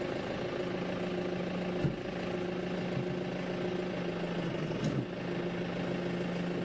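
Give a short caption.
Tractor engine running steadily, heard from inside the cab, its note changing a few times as it powers a Danuser Hammer hydraulic post driver. Occasional short sharp knocks come from the hammer working a wooden fence post.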